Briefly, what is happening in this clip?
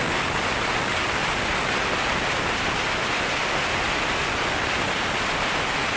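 Large sawmill band saw cutting lengthwise through a teak log: a steady, even rush of sawing noise.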